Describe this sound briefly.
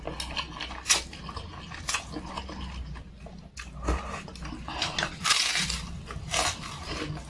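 Close-up eating sounds: slurping chicken noodles, chewing, and crunching a kerupuk cracker, with many short clicks of chopsticks against a stainless-steel bowl.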